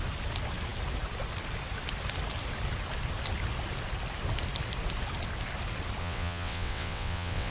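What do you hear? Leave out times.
Steady rain: an even hiss with a low rumble and scattered raindrop ticks.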